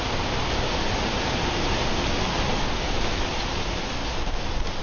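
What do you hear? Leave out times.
Wind buffeting the microphone: a loud, steady rumbling hiss, heaviest in the low end.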